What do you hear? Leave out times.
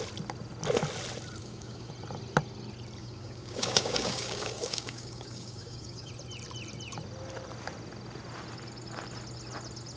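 Water splashing as a bass strikes a topwater frog and thrashes at the surface.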